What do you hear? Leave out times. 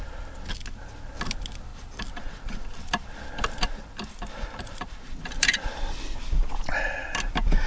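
Scattered small clicks, taps and light metallic rattles of hands fitting and hand-tightening the heater core's coolant pipe connection up under a van's dashboard.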